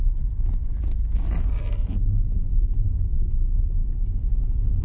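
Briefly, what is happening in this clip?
Car driving over a rough unpaved track, heard from inside the cabin.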